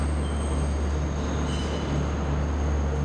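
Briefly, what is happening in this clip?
New York City subway station platform: a stopped R train with its doors open gives a steady electrical hum.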